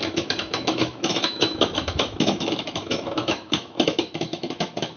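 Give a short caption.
Two Beyblade Burst tops, Vanish Fafnir and Dynamite Belial, spinning against each other in a plastic stadium.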